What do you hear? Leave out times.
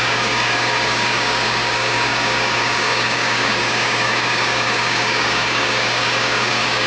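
Victor 1640B engine lathe running, spindle turning with no cut being made.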